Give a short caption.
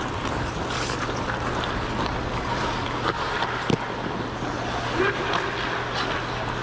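Ice skates gliding and scraping over rink ice, a steady noisy wash with scattered small clicks, over a constant low hum and a background of voices.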